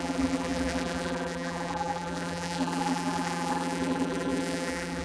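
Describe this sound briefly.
Natural gas compressor unit running inside its enclosure: a loud, steady machine drone made of many held tones.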